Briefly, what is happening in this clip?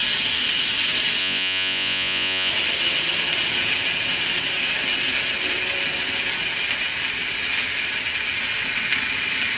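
Broekhoff Profi Torch Red, a category 1 red Bengal flare torch, burning with a steady hiss whose pitch slowly sinks.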